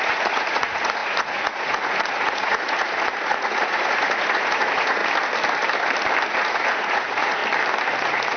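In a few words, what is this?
applause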